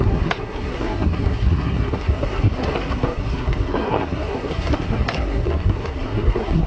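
Wind buffeting the microphone: a loud, steady rumble, with a few sharp clicks scattered through it.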